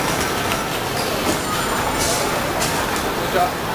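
Busy pedestrian street ambience: a steady wash of noise with indistinct voices of passers-by, and a short burst of hiss about two seconds in.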